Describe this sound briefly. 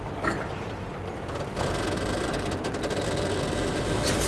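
V-belts being worked off a straw reaper's drive pulley by hand.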